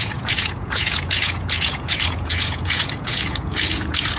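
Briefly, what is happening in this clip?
Dog licking and slurping at a bowl of ice cubes.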